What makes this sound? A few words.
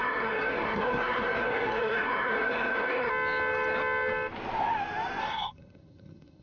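car horn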